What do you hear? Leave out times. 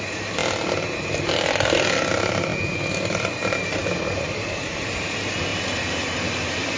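Electric hand mixer running steadily with a constant high whine, its beaters whisking buttercream in a bowl, with occasional knocks.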